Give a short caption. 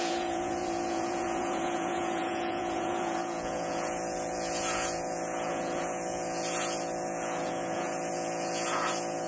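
Pressure washer running steadily, its motor hum under the hiss of the water jet spraying the old bus's roof.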